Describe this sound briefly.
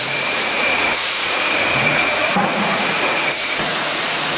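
A 6 L PET bottle filling line running: a steady hissing machine noise with frequent short knocks.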